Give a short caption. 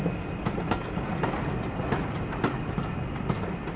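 Diesel-hauled train approaching and passing.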